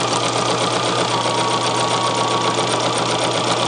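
Domestic sewing machine running steadily, stitching pieced quilt fabric with a fast, even rhythm of needle strokes.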